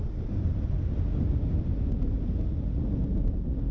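Wind buffeting the microphone as a steady, loud low rumble, over the wash of surf breaking on the beach.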